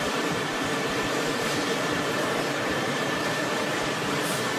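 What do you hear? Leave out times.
Steady machine running noise with a thin constant whine from a hot coil-spring winding machine as it turns a mandrel, wrapping a red-hot steel bar into a coil.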